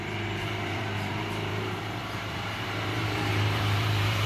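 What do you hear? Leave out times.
Mahindra Tourister Excelo bus driving up and passing close by.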